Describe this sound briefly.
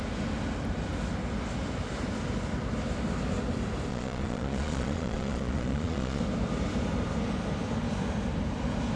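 Steady low rumble of a passing cruise ship's engines, with a faint steady hum on top, mixed with wind on the microphone. Small waves wash against the rocks along the bank.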